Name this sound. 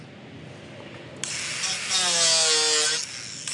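angle grinder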